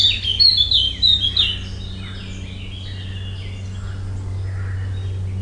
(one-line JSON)
{"title": "Lovagny, France - Eurasian Blackcap", "date": "2017-06-11 08:50:00", "description": "An eurasian blackcap, so lovely bird, singing loudly in a path of the small village of Lovagny.", "latitude": "45.90", "longitude": "6.02", "altitude": "461", "timezone": "Europe/Paris"}